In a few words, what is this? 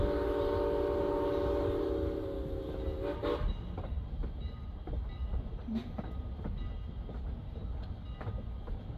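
steam whistle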